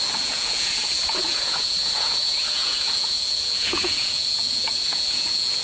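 Insects chirring steadily at one high pitch, with a few faint knocks about a second and a half, three and a half and four and a half seconds in.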